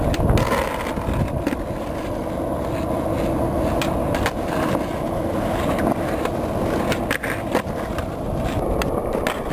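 Skateboard wheels rolling on asphalt: a steady rumble with occasional sharp clicks and knocks.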